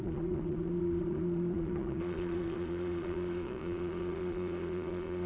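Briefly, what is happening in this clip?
A boat's outboard motor runs under way at a steady, unchanging pitch.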